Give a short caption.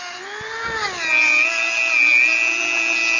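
Dremel rotary tool spinning a small Scotch-Brite abrasive pad against the aluminium exhaust port of a cylinder head: a steady high-pitched whine whose pitch sags and recovers several times as the pad is pressed into the port.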